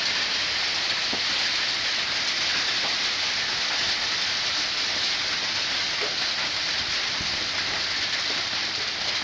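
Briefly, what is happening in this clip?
Hail and heavy rain coming down on a yard: a loud, steady hiss of falling water with many small hits of hailstones ticking through it.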